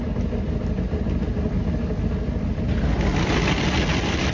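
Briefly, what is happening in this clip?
Automatic car wash running, heard from inside the car.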